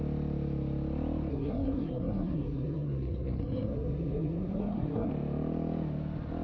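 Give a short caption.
Yamaha YZ motocross bike's engine running under the rider at low, even throttle.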